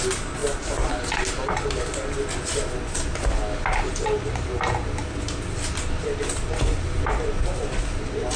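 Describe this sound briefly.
Panini Prizm trading cards being handled and flipped through by hand.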